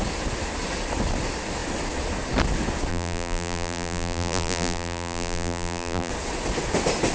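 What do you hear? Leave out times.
Mumbai suburban local train running at speed, heard from on board: a steady, loud rumble and rush of wheels on rail, with a handful of sharp clacks over rail joints.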